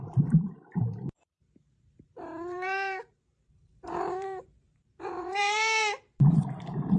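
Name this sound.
goat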